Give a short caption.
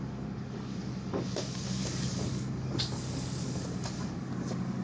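Steady low machine hum throughout. Over it come a few sharp clicks and knocks as a cabin door is handled and opened.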